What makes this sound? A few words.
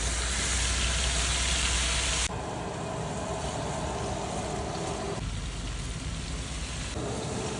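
frying food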